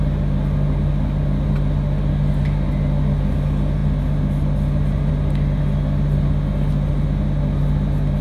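Steady low hum, like an appliance or fan motor running, with no change in pitch or level.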